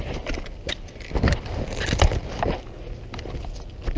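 Handling noise from a pump-action pellet rifle held close: a few scattered clicks and knocks, the loudest about two seconds in, over a low rustle.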